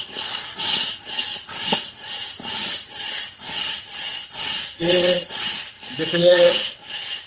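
Hand saw cutting through a hard, dry log of sheesham (tali) wood, in steady back-and-forth strokes about two and a half a second.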